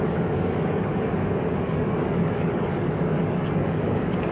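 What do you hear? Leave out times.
Steady, loud airliner cabin noise heard inside the lavatory.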